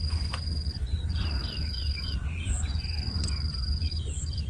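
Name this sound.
insect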